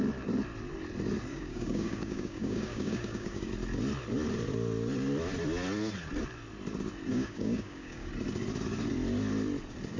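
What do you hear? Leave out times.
Yamaha 250 two-stroke dirt bike engine revving up and down constantly as it is ridden over a slippery, rutted trail, heard from on the bike. Its pitch rises and falls with every blip of the throttle.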